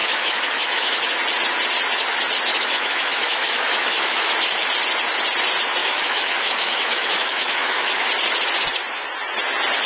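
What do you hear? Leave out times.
Commercial multi-head embroidery machines (Tajima) stitching.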